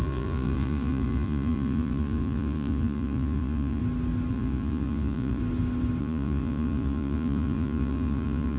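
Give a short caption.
Boeing 737-700's CFM56 jet engines heard from inside the cabin: a steady rumble while the plane taxis.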